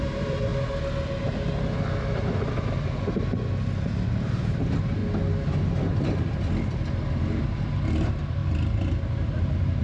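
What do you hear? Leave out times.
Off-road rock crawling rig's engine running.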